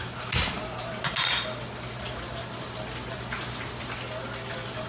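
Kitchen knife knocking on a wooden cutting board as the flat of the blade smashes garlic cloves: four sharp knocks in the first second and a half, the second and last loudest.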